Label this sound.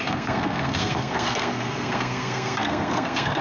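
garbage truck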